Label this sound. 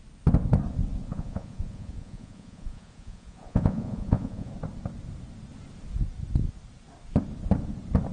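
fireworks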